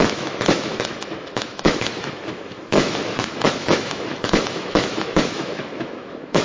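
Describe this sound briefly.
Zena Mayhem firework cake firing.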